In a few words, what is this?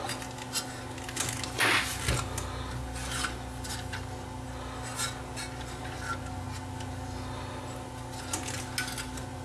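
hand tools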